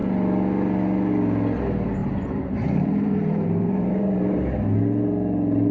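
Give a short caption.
Old four-wheel-drive wagon's engine revving hard under load as it climbs a rock ledge.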